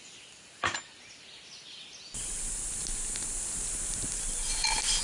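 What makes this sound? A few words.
knock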